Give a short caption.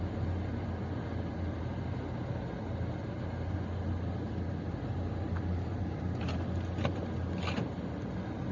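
Car interior noise while driving on a snowy road: a steady low engine and road drone, with a few short clicks now and then.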